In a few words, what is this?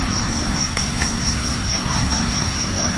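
cricket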